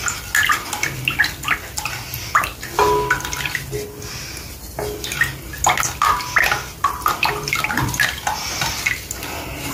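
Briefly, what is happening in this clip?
Wooden spoon stirring a thin, watery mixture of egg, milk, warm water, yeast and salt in a bowl: faint, irregular taps and clinks of the spoon against the bowl with small splashes of liquid.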